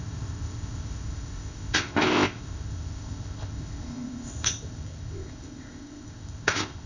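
Three sharp clinks of kitchenware against a frying pan, spaced about two seconds apart; the first is followed by a short scraping rustle. A steady low hum runs underneath.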